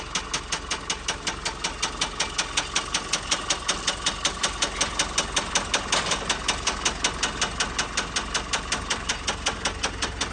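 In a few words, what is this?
diesel engine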